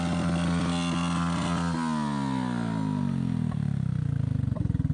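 Underbone motorcycle engine held at high revs, then the throttle is let go about two seconds in. The revs fall away over a couple of seconds and settle near the end into a slow, lumpy idle with separate exhaust pulses.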